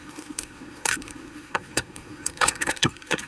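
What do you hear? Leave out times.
A VHS player's tape-deck mechanism being taken apart by hand: irregular clicks, scrapes and clinks of a screwdriver working on small metal and plastic parts, and of parts set into a metal parts tray.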